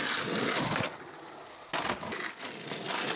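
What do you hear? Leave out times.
Skateboard wheels rolling on rough asphalt.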